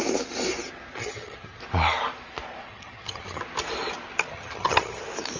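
Close-miked eating sounds from a man eating chicken ginseng soup: a slurp from the spoon at the start, then chewing with many small wet mouth clicks and smacks.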